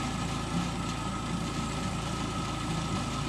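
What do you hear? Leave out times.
Woodland Mills portable bandsaw mill cutting a log: its gas engine runs steadily under load with a steady high tone above the low engine hum as the band blade is pushed through the wood.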